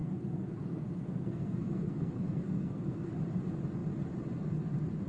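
Jet airliner cabin noise during the climb after takeoff: engines and rushing air make a steady low hum with no change in level.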